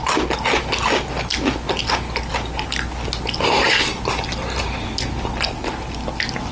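Biting into and chewing a crispy lemon pepper fried chicken wing: a run of short, irregular crunches.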